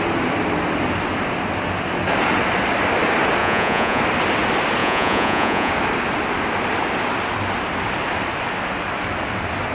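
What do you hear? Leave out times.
Steady rush of wind and sea waves.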